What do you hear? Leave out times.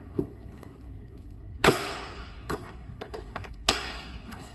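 Sharp clicks and knocks of a plastic car front grille being handled and its clips worked.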